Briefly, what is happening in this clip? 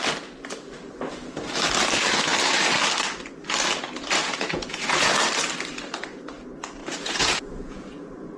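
Crinkly plastic bags of dried hibiscus and rose buds rustling as they are handled and set down on a tabletop, in several bursts.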